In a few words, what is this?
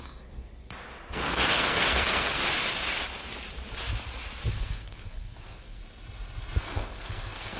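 firework fountain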